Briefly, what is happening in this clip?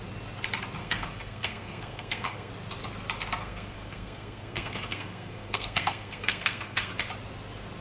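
Computer keyboard typing in short runs of keystrokes with pauses between, over a low steady hum.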